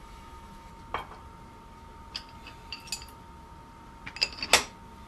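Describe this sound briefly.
Steel tools and parts being handled around a lathe: a few light metallic clicks and knocks.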